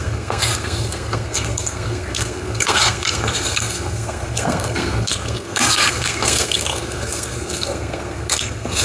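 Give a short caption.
A metal spoon clinking and scraping against a plate as the last pasta is scooped up, with close-up chewing, in scattered sharp clicks of uneven strength over a low steady hum.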